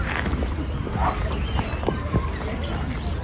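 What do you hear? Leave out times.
Small birds chirping and calling over and over in short rising and falling notes, over a steady low rumble.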